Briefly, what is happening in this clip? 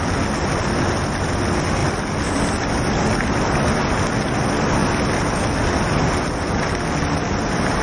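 Fountain jet streaming steadily into its pool, a continuous splashing of falling water.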